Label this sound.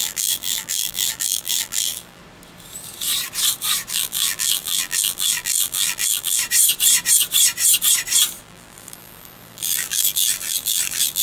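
knife on whetstone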